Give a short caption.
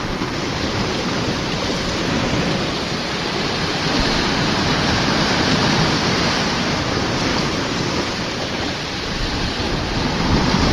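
Sea surf washing against a rocky shoreline.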